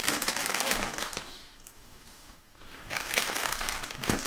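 Plastic snack bags crinkling as they are handled. The crackling comes in two spells, with a lull of about a second in the middle.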